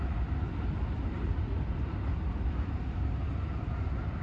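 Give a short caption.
JR West 223 series 2000 electric train running at high speed, heard from its driving cab: a steady, loud rumble of wheels on rail and rushing air, with a few sharp knocks from the running gear.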